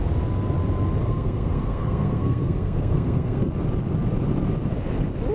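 Wind and road noise rushing over the microphone on a Zero SR/S electric motorcycle at highway speed, with the electric motor's faint whine rising slowly in pitch and fading out about four and a half seconds in. Near the end comes a short tone that rises and then falls.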